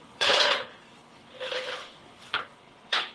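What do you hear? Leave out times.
Metal baking tray clattering on a marble counter, with a wooden rolling pin knocked as it is moved aside.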